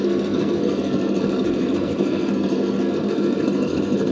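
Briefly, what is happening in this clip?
A 1/10 scale RC crawler truck running as it crawls over rock, giving a steady engine-like drone.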